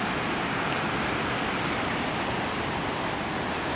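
Steady rushing roar of a waterfall in the gorge below, an even, unbroken noise.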